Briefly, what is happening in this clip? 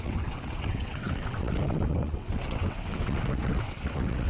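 Wind buffeting the camera microphone as a Cube Stereo mountain bike descends fast on a dry dirt and gravel trail, with tyre rumble and the occasional sharp click or rattle from the bike over the bumps.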